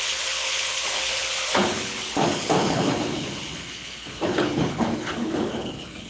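Sheet-metal knocks and clunks from a truck bed section being lowered on an engine hoist and fitted against the rest of the bed, about six of them in the middle seconds, over a steady hiss that fades away.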